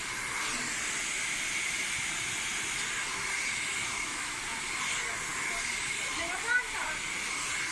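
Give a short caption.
Hand-held hair dryer running steadily: a constant rush of air with a high motor whine.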